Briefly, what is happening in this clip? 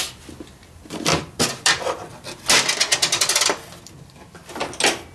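Pneumatic wrench on an air hose running in short bursts, with metal parts and tools clinking in between, as it runs down the hardware on a Harley-Davidson shovelhead rocker box.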